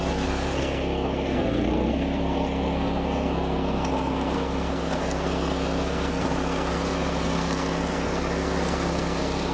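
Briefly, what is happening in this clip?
Small gasoline engine of a walk-behind wing mower running steadily, its pitch dipping and rising slightly a few times.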